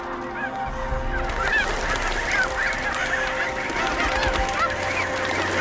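A large flock of birds calling, with many short calls overlapping, growing denser and louder about a second in.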